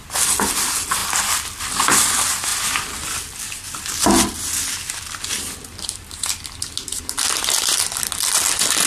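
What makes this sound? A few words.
plastic wrap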